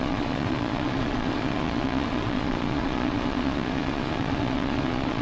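Steady background hum with an even hiss and one constant mid-low tone, unchanging throughout; the beading itself makes no distinct sound.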